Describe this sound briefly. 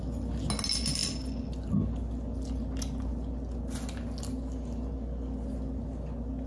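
Close-miked eating sounds: scattered clicks and smacks of biting, chewing and handling sandwiches and chips, with clinks of a glass soda bottle.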